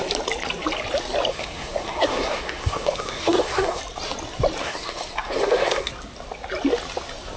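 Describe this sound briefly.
Shallow stream water trickling and gurgling, with scattered small splashes and ticks.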